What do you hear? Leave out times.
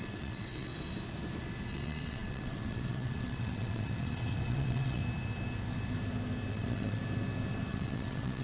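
City bus running along the road, heard from inside the passenger cabin: a steady drive noise with a thin, steady high whine.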